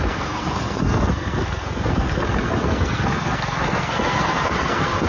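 Motorbike running along a rough dirt road, with wind on the microphone.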